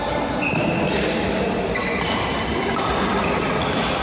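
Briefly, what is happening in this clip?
Badminton doubles rally: several sharp racket hits on the shuttlecock, with shoes squeaking briefly on the court floor between them.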